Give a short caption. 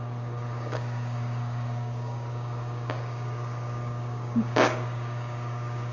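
A steady low hum in a small, echoing room.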